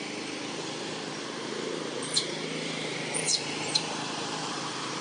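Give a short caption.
Steady low outdoor rumble, like distant traffic.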